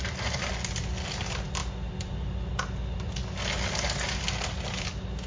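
Semi-sweet chocolate chips scattered by hand from a plastic bag: irregular light clicks and the crinkle of the bag as handfuls are taken out. A steady low hum runs underneath.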